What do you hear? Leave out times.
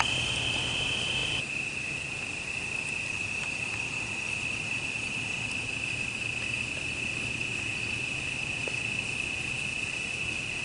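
Crickets trilling in one steady, unbroken high note.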